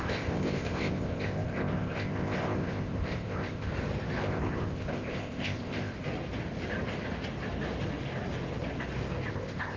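A string of linked steel barrier sections carrying mesh security fence, towed over asphalt: a steady rumble with a continuous rattle and many small clanks from the sections and their joints, a train-like clickety-clack.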